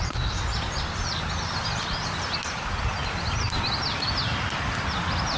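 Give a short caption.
Outdoor ambience: a low wind rumble on the microphone.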